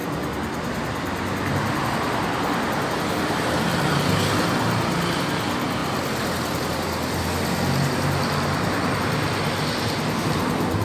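Steady road traffic on a city avenue: cars running past as a continuous rumble, swelling slightly now and then.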